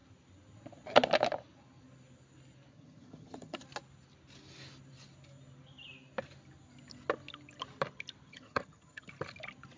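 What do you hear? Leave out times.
A wooden stick stirring fermenting rice-water in a black plastic bucket.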